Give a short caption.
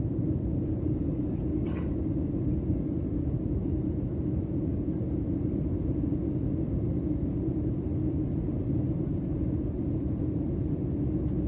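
Steady jet engine and airflow noise inside an airliner cabin during the climb after takeoff.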